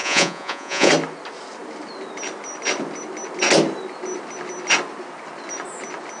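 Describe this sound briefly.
Handling and tightening at a metal door's hinge: a string of irregular sharp clacks and knocks from a cordless drill and gloved hands against the door and hinge.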